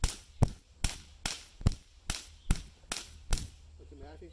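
Firework electric matches (e-matches) firing one after another in a live-fire batch test: a rapid series of sharp pops, about two or three a second, stopping about three and a half seconds in.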